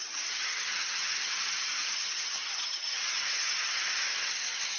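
A large field of plastic dominoes toppling, a continuous dense clatter.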